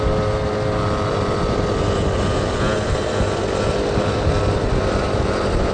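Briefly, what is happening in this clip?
Small petrol engine of a goped scooter running under way, its pitch easing down and climbing back up a few times as the throttle changes.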